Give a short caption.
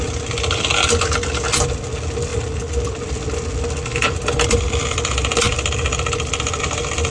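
Bicycle chain turning on the chainrings while a Shimano Dura-Ace AX front derailleur is shifted back and forth by its down-tube lever: a steady running whir, short rasping stretches as the chain is pushed across, and sharp clicks and clunks several times as it drops onto a ring.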